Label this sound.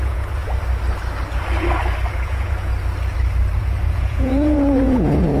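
cat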